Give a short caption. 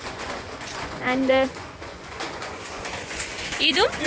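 A woman's voice in four short phrases with pauses between them.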